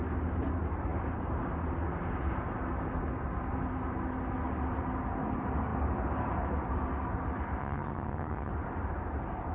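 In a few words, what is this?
cricket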